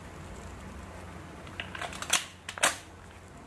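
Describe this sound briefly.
Hard plastic clicks and clacks from a toy pistol being handled and worked.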